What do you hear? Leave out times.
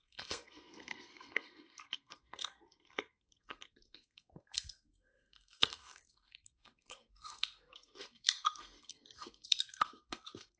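Close-miked biting and chewing of a cream-filled macaron: crisp crunches of the shell in irregular clusters of sharp clicks.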